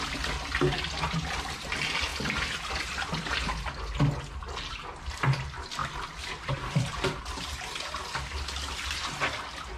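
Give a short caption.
Water pouring steadily from a plastic watering can over a big dog's thick coat and splashing onto a tiled shower floor, with a few soft knocks along the way.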